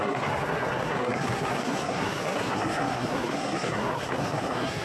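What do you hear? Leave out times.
Wind rushing over the microphone held outside the Karakoram Express passenger train as it runs at speed, with the train's steady running noise beneath.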